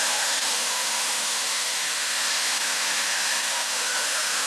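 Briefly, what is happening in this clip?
A steady hiss, even throughout, with no distinct clicks or knocks standing out.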